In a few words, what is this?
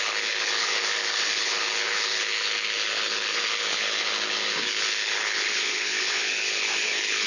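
clippers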